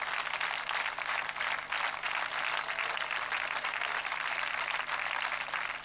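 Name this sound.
applause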